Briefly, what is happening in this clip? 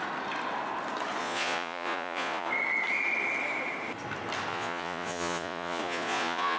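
Ice hockey in play in an echoing indoor rink: sticks and puck clacking, with heavy thuds of bodies and puck against the boards scattered through, over shouts from players and spectators.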